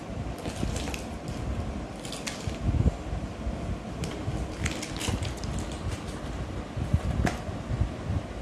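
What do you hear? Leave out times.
Foil-wrapped chocolates crinkling and tapping as a toddler handles them and tips them out of a plastic tub, in irregular crinkles and small knocks.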